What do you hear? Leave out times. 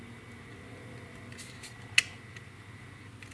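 Hard plastic model-kit parts clicking and knocking as the fuselage halves are fitted and pressed together around the cockpit: about six sharp clicks.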